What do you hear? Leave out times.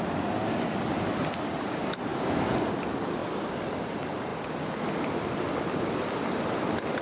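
Floodwater rushing and pouring across a street: a steady noise of running water.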